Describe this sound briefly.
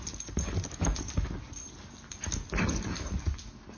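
A dog digging and burrowing in bedding: irregular scratching and fabric rustling.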